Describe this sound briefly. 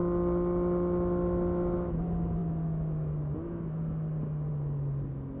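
Triumph Street Triple S inline three-cylinder engine through an SC Project SC1-R slip-on exhaust with the dB-killer fitted, pulling under load.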